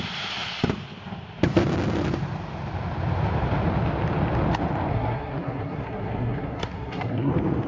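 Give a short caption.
Fireworks display at its climax: a dense, rapid barrage of bangs and crackles.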